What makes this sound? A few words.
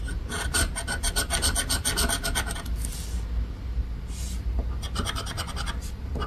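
scratch card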